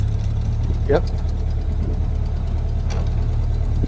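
1931 Ford Model A's four-cylinder flathead engine running steadily at low revs with a low rumble, heard from the open roadster's seat.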